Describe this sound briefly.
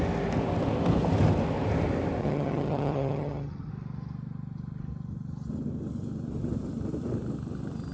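A vehicle driving on an unpaved road: engine and rough road noise with rattling inside the cabin.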